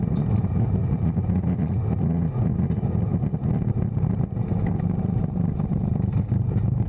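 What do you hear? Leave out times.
Off-road ATV engine running steadily under throttle on a rough dirt trail, heard close up from the machine itself.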